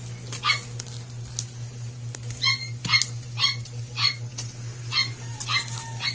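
A dog yipping in short, repeated calls, about two a second, over a steady low hum.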